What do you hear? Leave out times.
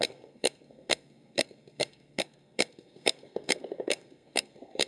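Paintball markers firing steadily.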